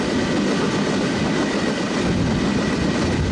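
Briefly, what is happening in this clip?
Bogie oil tank wagons of a freight train rolling past at speed: a loud, steady rumble of steel wheels running on the rails, with a thin, steady high ring over it.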